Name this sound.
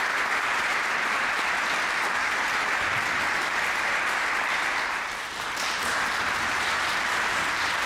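applause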